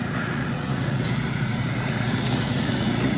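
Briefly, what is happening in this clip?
Lawn mower engine running at a steady pitch, growing slowly louder, with a few light clacks as the bicycle rolls over the wooden planks of a railroad crossing.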